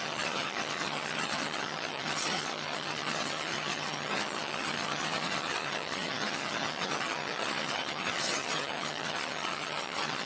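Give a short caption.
Busellato Jet 200 RT CNC router running, its spindle cutting a nested sheet under the dust-extraction hood: a loud, steady rushing noise with a faint low hum and no breaks.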